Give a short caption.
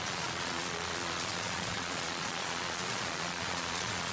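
Steady rain falling, from a tropical depression: an even hiss with scattered sharper taps from individual drops.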